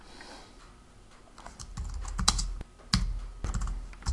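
Typing on a computer keyboard: faint, irregular keystrokes, with a few sharper key clicks about two and a half and three seconds in.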